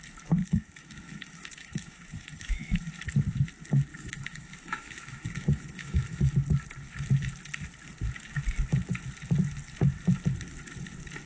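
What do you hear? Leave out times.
Underwater sound of a scuba diver's exhaled bubbles, heard through the camera housing.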